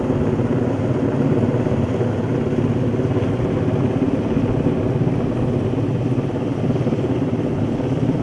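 UH-60 Black Hawk helicopter hovering with a sling load, its rotor and turbine engines giving a steady, continuous drone.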